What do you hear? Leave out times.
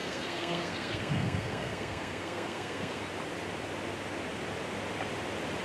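Outdoor ambience.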